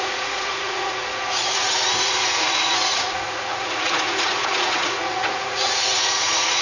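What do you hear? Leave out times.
Tigercat tracked harvester processing a log.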